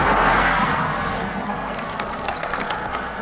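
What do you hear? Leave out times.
A car passing on the road.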